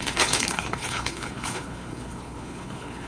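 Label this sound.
plastic packet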